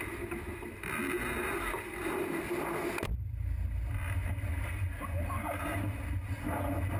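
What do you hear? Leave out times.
Wind and water rushing past an action camera on the deck of a sailboat heeled hard in rough seas.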